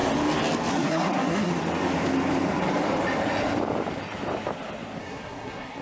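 A vintage tram runs past at close range with a steady hum and the rumble of its wheels on the rails. The sound fades as it pulls away, from about four seconds in.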